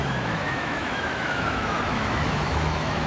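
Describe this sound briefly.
City-centre traffic with buses and cars running, and a fire engine's wail siren rising and falling slowly in the distance for a few cycles before fading under the traffic.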